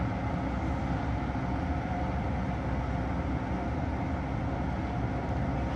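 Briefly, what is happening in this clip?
Electric freight locomotive running slowly past on the station track, with a steady hum and low rumble.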